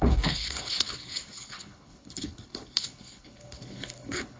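Origami paper being folded and creased by hand on a wooden tabletop: soft rustles and scrapes of paper with scattered small clicks, and a dull low thump about a quarter second in.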